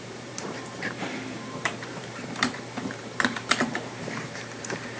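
Keys being pressed on a computer keyboard: faint, irregularly spaced clicks, with several in quick succession about three and a half seconds in.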